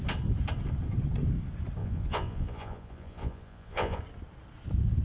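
Steel top rail of a hay feeder frame knocking and clinking against the upright posts as it is worked into place: about six sharp metal knocks, the loudest at the very start and again about three and a half seconds in.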